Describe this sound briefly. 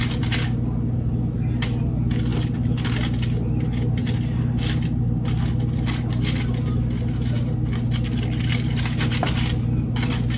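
Plastic or foil packaging being handled and crinkled, in many short rustles and crackles, over a steady low hum.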